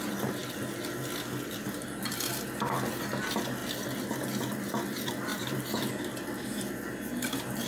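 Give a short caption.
Wire whisk stirring thick cake batter in a glass bowl, mixing in baking powder: a soft steady swishing with a few sharp clinks of the whisk against the glass.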